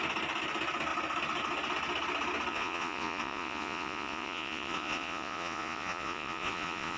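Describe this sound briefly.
Swaraj 855 FE tractor's three-cylinder diesel engine idling steadily close by, a fast even mechanical rhythm.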